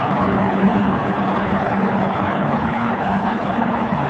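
Steady stadium ambience at a football match: an even background wash from the ground as players celebrate on the pitch, with no sharp sounds standing out.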